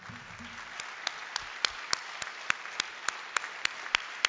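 Audience applauding, the clapping building up over the first second. One pair of hands close by claps in a steady beat of about three claps a second, louder than the rest.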